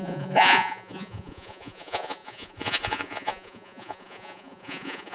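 A poodle puppy barks once, about half a second in. Scattered clicks and knocks follow as it noses and paws at the plastic lids of a Paw Hide puzzle toy.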